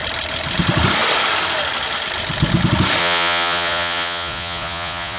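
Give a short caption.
BMW M20B20 2.0-litre straight-six running rough at idle.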